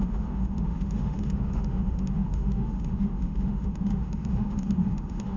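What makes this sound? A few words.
wind noise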